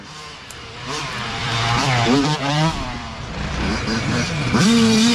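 Dirt bike engine revving and easing off several times as the throttle is worked, then held at high revs for about a second near the end.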